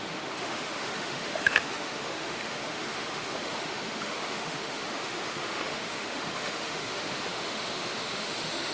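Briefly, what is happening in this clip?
Small clear forest stream running steadily over rocks.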